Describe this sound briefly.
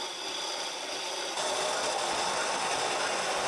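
Turning gouge cutting a spinning wooden chisel handle on a foot-powered treadle lathe: a continuous rasping as the tool peels shavings from the wood.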